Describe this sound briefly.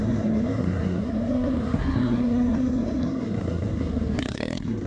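Kawasaki KFX 700 V-Force quad's V-twin engine, heard from the rider's seat, running under constantly changing throttle, its pitch rising and falling as it accelerates and eases off.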